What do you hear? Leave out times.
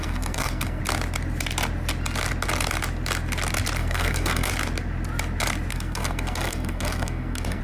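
Plastic Bermuda Uranus twisty-puzzle cube being turned quickly in the hands, its layers clicking and clacking in rapid irregular runs.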